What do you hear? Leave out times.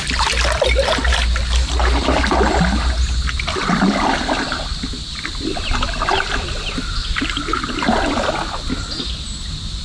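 Kayak paddle strokes: irregular splashes and water trickling off the paddle blades as the kayak moves along a slow river.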